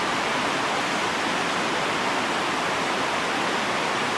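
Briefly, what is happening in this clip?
Steady, even rushing noise with no separate events, such as knocks or calls.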